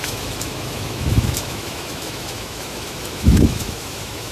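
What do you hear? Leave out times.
Steady outdoor orchard ambience, a soft rustling hiss, broken by four brief low bumps.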